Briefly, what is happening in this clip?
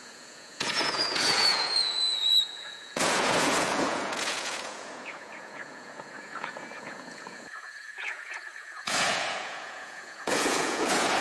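Consumer artillery shells fired one after another from a mortar tube. Each cycle has a sudden loud report with a falling whistle.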